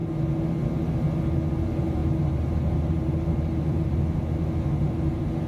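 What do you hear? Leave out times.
Cabin noise of a Boeing 737-800 in the climb: the CFM56 turbofan engines and airflow make a loud, steady drone with a low hum and several held tones, shifting slightly in tone a few times.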